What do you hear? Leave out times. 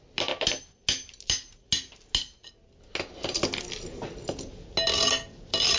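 Hammer striking a hand chisel to break ceramic floor tiles off by hand.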